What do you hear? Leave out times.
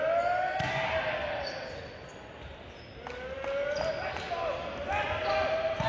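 Volleyball rally in a gym hall.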